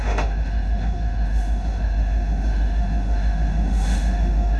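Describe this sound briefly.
Norfolk Southern SD70ACe diesel locomotive's air horn blowing four blasts.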